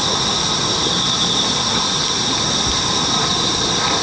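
Crickets trilling steadily, a continuous high-pitched chirring.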